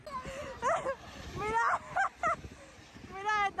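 Short exclamations and calls in women's voices, too broken for words to be made out, over a faint rush of outdoor noise.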